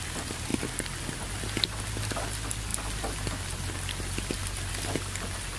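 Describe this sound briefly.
Steady rain: an even hiss of falling water with many separate drops striking close by as short sharp ticks, over a low steady rumble.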